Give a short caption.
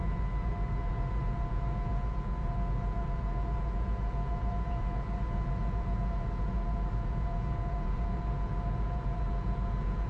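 The onboard machinery of a narrow-gauge electric train standing still, running with a steady hum and several constant whining tones.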